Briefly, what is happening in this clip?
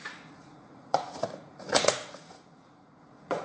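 Spoon knocking and scraping against a plastic tub and mixing bowl as butter is scooped into the flour: about eight scattered clicks and knocks over a steady low hum.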